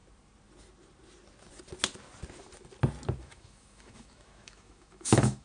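Handling knocks as football boots are set down on and against a cardboard shoebox: a sharp tap about two seconds in, two low knocks about a second later, and a louder, heavier thump near the end, with light rustling between.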